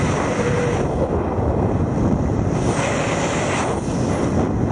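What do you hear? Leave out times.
Wind rushing over the camera's microphone during wingsuit freefall: a loud, steady roar of air whose tone shifts now and then as the flier moves.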